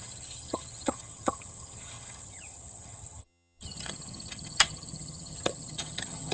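Steady high-pitched drone of insects, with a few short sharp calls or clicks scattered over it. The sound drops out completely for a moment a little past halfway, then the insect drone returns.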